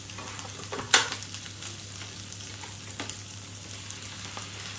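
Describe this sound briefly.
Food sizzling in a nonstick frying pan on a portable gas burner, with a metal spatula scraping and clicking against the pan.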